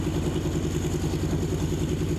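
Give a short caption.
A Mitsubishi A6M Zero's radial engine runs at low power with the propeller turning as the fighter taxis, a steady hum.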